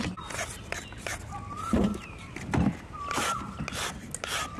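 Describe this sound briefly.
Hand vegetable peelers and a knife scraping along raw carrots: repeated short rasping strokes as thin strips come off.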